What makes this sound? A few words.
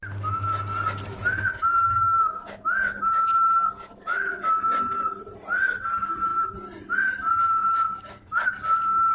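whistling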